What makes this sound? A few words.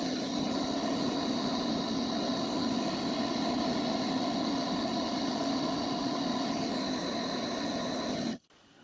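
machine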